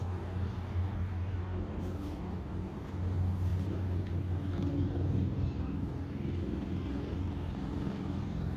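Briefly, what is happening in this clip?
Steady low rumble of a motor vehicle engine running.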